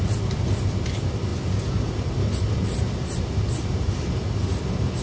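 Mechanical pencil graphite scratching on sketchbook paper in a dozen or so short, irregular strokes, over a steady low hum.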